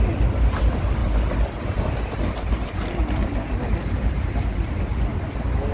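Steady low rumble of noise on the phone's microphone, with faint voices in the background and a couple of light clicks.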